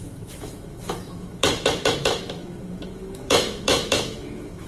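Spoon knocking against the side of a large aluminium pot while stirring spaghetti: a quick run of four knocks about one and a half seconds in, then three more near the middle.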